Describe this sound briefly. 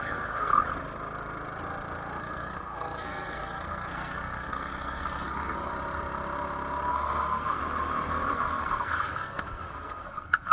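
Go-kart engine running hard around a track, its pitch rising on the straights and falling back into the corners.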